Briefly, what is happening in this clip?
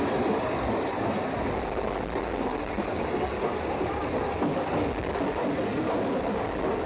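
Mine-train roller coaster cars running along the track: a steady rumble with rattling wheel clatter.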